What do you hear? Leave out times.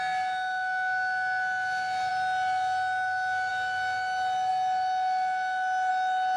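Federal Signal 2001-SRNB rotating warning siren sounding a steady single tone, the alert signal of a monthly siren test. The pitch holds level as the horn turns.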